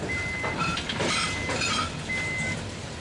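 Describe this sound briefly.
Freight cars of a CSX mixed freight train (covered hoppers, coil cars, tank cars) rolling past with steady wheel noise and clatter.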